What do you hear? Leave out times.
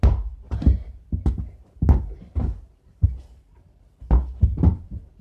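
Dull thuds of a rubber playground ball being kicked and bouncing off the floor and closet, mixed with footfalls on carpet, in uneven clusters of a few knocks each with a quieter stretch between.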